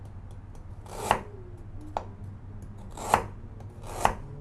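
Kitchen knife slicing young galangal root into thin rounds on a wooden cutting board: four crisp cuts about a second apart, each ending in a knock of the blade on the board.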